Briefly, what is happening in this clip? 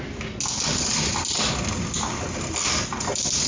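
Bicycle drivetrain being worked on a repair stand.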